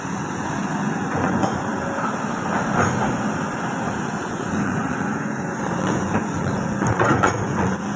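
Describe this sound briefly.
Komatsu PC200-6 hydraulic excavator running steadily under load as its boom, arm and bucket work and the upper body swings, with a number of sharp metal clanks scattered through it.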